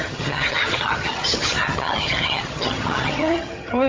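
A woman talking in a whisper.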